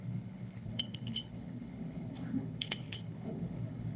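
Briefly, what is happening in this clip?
Small metal spoon clinking against a glass bowl while scooping out thick yogurt: light, ringing clinks at irregular intervals, some in quick pairs, over faint room hum.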